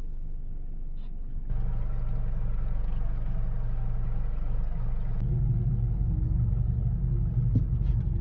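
Outboard motor running steadily while the boat trolls, a low drone that steps louder about two seconds in and again about five seconds in, with a few light clicks near the end.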